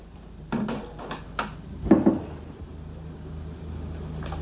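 A few sharp knocks and clicks, the loudest and deepest about two seconds in, followed by a faint low steady hum.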